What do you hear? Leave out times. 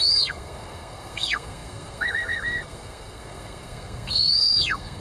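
Sheepdog handler's whistle commands to the working dog, a run of distinct signals.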